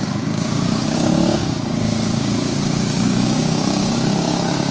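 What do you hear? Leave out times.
A motor engine running steadily as a low rumble.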